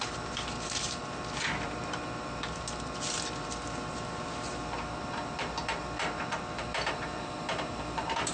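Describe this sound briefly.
Steady hum of a biosafety cabinet's blower, with scattered clicks and taps of plastic labware and an electric pipette being handled.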